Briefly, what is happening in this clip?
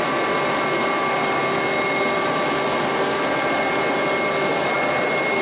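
Hydraulic pump test rig running steadily: a loud, even machine noise with several steady whining tones over it.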